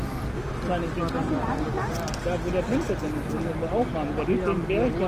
Dahlwitz-Hoppegarten, Hoppegarten, Deutschland - people cake weather park
On the final day of the land art / public objects exhibition of the "Endmoräne" artist group at the Lenné - Park in Hoppegarten, their combined voices make a phantastic surreal radiopiecelet, together with the natural sound environment of the park around us.
Brandenburg, Deutschland, 23 June 2013, ~16:00